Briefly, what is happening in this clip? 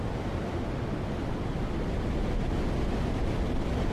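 Wind blowing in a long gust.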